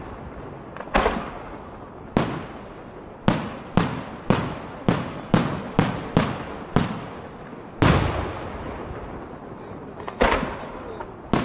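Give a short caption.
Aerial firework shells bursting in a long, irregular series of sharp bangs, each trailing off in an echoing tail.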